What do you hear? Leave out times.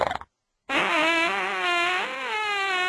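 A string of about a dozen short, loud blasts, each with a buzzy pitch that wavers and slides up and down, cut apart by dead silence.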